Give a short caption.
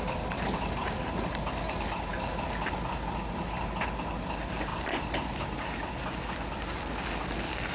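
A narrow-gauge diesel locomotive runs in the distance as it pulls its train away, a steady low rumble.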